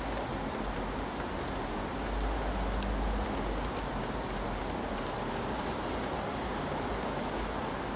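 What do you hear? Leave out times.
Steady rain falling, an even hiss of drops on trees and surfaces.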